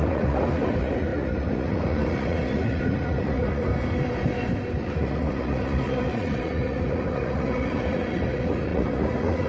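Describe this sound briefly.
Freight train of railroad tank cars rolling past close by: a continuous rumble and clatter of steel wheels on rail.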